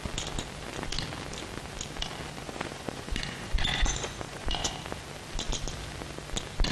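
Brass combination lock on a leather briefcase: its number wheels click as a finger rolls them, in short uneven runs of small clicks. There are louder clicks about three and a half seconds in, when the thumb presses the latch, and again near the end.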